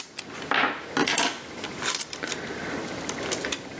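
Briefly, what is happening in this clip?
Heat-resistant tape and an infusible ink transfer sheet being handled and pressed onto a cap.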